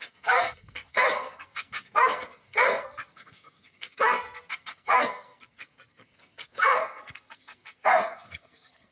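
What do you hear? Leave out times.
Dog barking repeatedly.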